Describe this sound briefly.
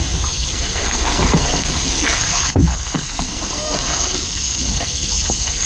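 Kayak paddling: paddle strokes in the water and water lapping on a plastic kayak, with a few sharp knocks.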